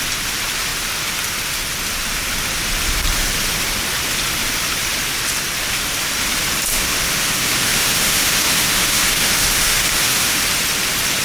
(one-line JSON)
{"title": "Patmos, Vagia, Griechenland - Schilf im Wind", "date": "2003-05-11 14:41:00", "description": "Das Schilf wurde ende 2016 zerstört.\nMai 2003", "latitude": "37.35", "longitude": "26.57", "altitude": "3", "timezone": "Europe/Athens"}